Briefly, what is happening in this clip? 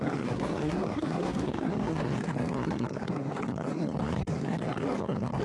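Storm-force gusts of Hurricane Irene buffeting a phone's microphone: a loud, steady rush of wind noise that flickers with the gusts.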